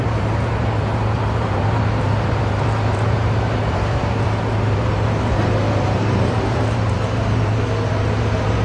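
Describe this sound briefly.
Outdoor city ambience: traffic noise under a constant low mechanical hum.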